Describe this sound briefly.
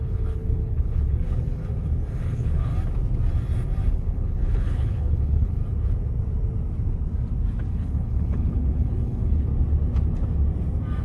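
Land Rover Discovery driving on a narrow mountain road, heard from inside the cabin: a steady, heavy low rumble of engine and road noise.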